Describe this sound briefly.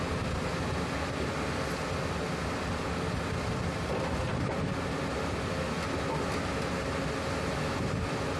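Komatsu PC240LC-10 excavator's six-cylinder turbo diesel engine running steadily with a constant hum, with wind buffeting the microphone.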